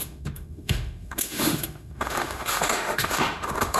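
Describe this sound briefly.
Small metal sleeves and adapters clicking and knocking together as they are handled on a workbench, with rustling of plastic packaging.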